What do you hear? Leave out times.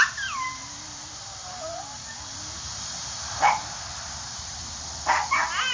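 Small dog howling and whining at a new cat in long, wavering cries that rise and fall, in several bouts.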